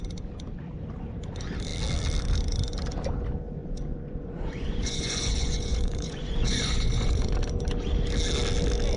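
Large spinning reel being cranked in bouts under heavy load from a big fish, its gears and drag clicking and whirring.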